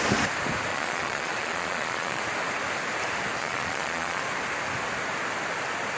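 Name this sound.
floodwater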